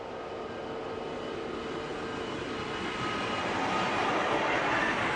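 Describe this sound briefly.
Diesel-hauled container train, led by diesel-electric locomotives NR31 and AN5, approaching and passing, growing steadily louder.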